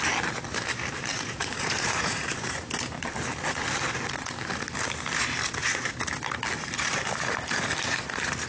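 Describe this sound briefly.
Origami paper being handled and folded, an irregular run of small crinkles and crackles as paper pieces are bent and slid together.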